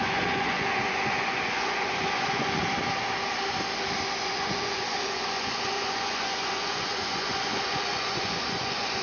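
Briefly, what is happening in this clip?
Diesel-engine-driven fire pump running steadily under test, with a high-pressure water jet rushing from a hand-held fire nozzle; a steady hum with a constant tone over it.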